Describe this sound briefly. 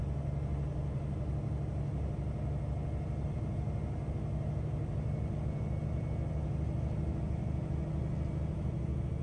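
Peterbilt 579 semi truck driving at steady speed: a continuous low engine and road rumble.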